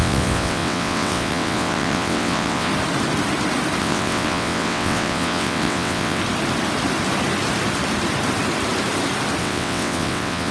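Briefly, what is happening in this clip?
Heavy sudden downpour: rain pouring steadily onto pavement, plants and nearby surfaces in an even, dense hiss.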